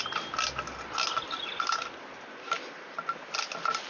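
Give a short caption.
Hand ratchet clicking in quick runs as small screws are wound down a little at a time into an aluminium motorcycle engine casing.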